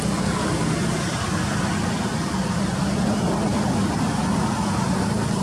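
Steady low rumble of motor traffic or a running engine, even in level throughout.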